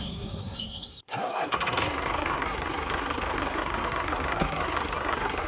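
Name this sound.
engine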